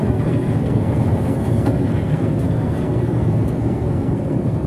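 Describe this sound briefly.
Hino RK8 bus's six-cylinder diesel engine and tyre rumble heard from inside the cab at steady highway cruise, a dense, even drone.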